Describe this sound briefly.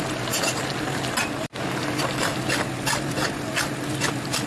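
A pan of chicken and vegetable stew cooking on the stove: many short, irregular clicks and pops over a steady low hum.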